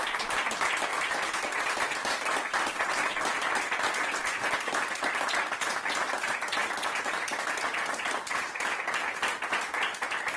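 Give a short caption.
A small audience applauding, dense and steady hand clapping after a recited poem.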